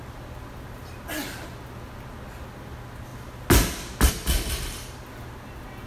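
Loaded barbell with black bumper plates dropped onto a rubber gym floor: one loud impact, then two smaller bounces within about a second.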